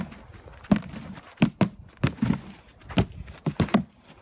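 A series of about nine sharp, irregular thumps and knocks, unevenly spaced and with quieter gaps between them.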